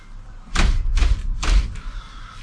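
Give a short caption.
Irregular knocks and clunks, a dozen or so at uneven intervals, as a car's gearbox is worked loose and lowered by hand on a strap and jack.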